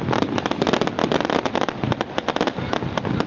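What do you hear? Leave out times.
Fireworks finale: shots and bursts firing in rapid, unbroken succession.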